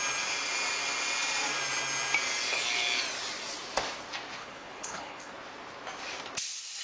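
Dremel rotary tool with a small bit running at a steady high whine as it drills window holes through a photo-etched template into the plastic model saucer, stopping about three seconds in. A single click follows about a second later, then light handling noise.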